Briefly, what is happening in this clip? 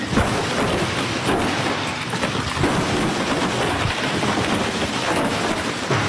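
Wind buffeting the microphone: a steady rushing noise broken by frequent rumbling thumps.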